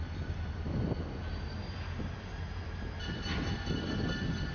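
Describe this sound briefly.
An approaching EMD GP30 diesel locomotive rumbles.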